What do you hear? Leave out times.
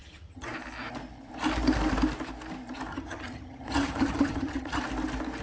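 A Singer 328K sewing machine stitching through layers of leather.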